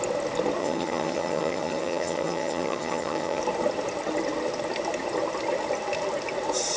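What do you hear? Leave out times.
Underwater ambience heard through a camera housing: a steady muffled wash of water with faint crackling.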